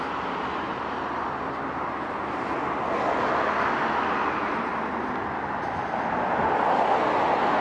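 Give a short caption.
Road traffic.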